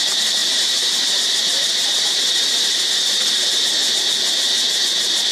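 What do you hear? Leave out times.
A steady, high-pitched insect chorus: one unbroken shrill drone held at the same pitch throughout.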